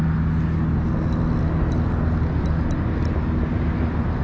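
Steady low mechanical hum, like a motor or engine running, with a few faint high clicks scattered through it.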